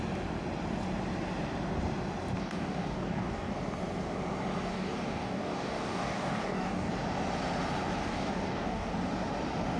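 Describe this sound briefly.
Steady low engine drone with a constant hum from a large container ship's machinery as the ship passes close by.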